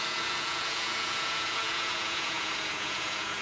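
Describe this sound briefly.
Small handheld rotary tool with a felt polishing bob running steadily at high speed, buffing a chrome guitar tuning machine.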